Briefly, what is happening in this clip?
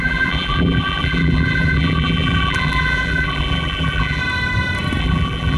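Two-tone sirens of Dutch police vehicles, alternating between a high and a low note, over road and engine noise.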